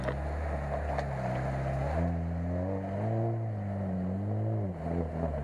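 Lada Niva engine revving as the 4x4 drives through deep mud. The revs climb about two seconds in and drop back about five seconds in, then run unevenly.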